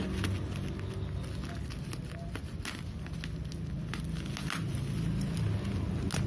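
Utility knife slicing through bubble wrap on a parcel, with plastic crinkling and several sharp pops and clicks in the second half. A low steady hum runs underneath.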